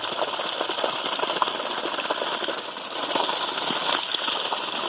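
Water gushing out of a borewell pump's discharge pipe and splashing into a muddy puddle: a steady rush with small scattered splashes.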